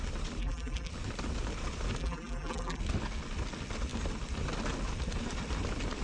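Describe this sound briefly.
Mountain bike riding fast down a rocky dirt trail: tyres crunching over dirt and stones, with a dense, steady clatter of the bike rattling over bumps.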